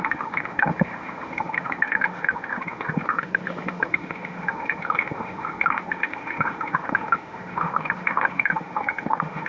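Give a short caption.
Underwater sound of a shallow stream heard through a submerged GoPro: a dense, continuous crackle of small ticks and pops from trickling water, over a steady low hum.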